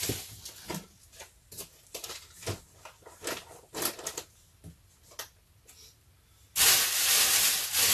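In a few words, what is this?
plastic bag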